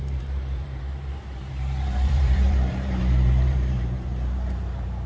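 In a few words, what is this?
vehicle engine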